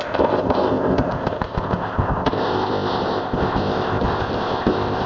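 Heavy automatic small-arms fire: rapid machine-gun and rifle shots overlapping in a continuous battle din with no break.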